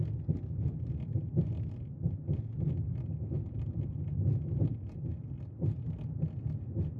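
Front left suspension of a 2006 Chrysler 300 clunking repeatedly in short, irregular knocks as the car drives slowly, over a steady low rumble heard from inside the cabin. The mechanic suspects worn stabilizer links and sway bar bushings, a common failure on these cars.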